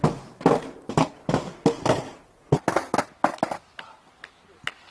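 Skateboard slam on concrete: a run of heavy knocks, about two a second, then a cluster of sharper clacks around three seconds in, as the skater and his board hit the ground after bailing a 50-50 grind down a ten-stair ledge.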